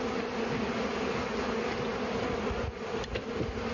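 Dense, steady buzzing of a mass of honeybees around an opened hive being worked: a continuous hum with a strong low tone and a second tone an octave above it. The colony is stirred up by the frames being pulled and the bees being driven off them.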